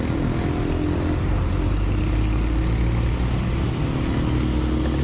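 Motorcycle engine running steadily while riding slowly through standing floodwater on a street, with a heavy low rumble throughout.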